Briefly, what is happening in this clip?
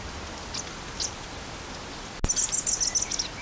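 Eurasian blackbird fledgling begging to be fed by the adult male.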